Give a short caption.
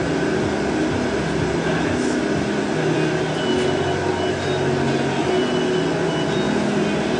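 Glass studio machinery running with a steady mechanical rumble.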